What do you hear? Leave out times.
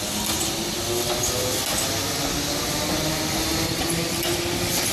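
ScotRail passenger train pulling away and accelerating.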